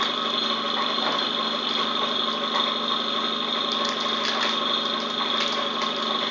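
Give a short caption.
Vacuum pump running steadily, drawing down the vacuum bag over a fibreglass wing layup, with a few brief handling noises from the bag.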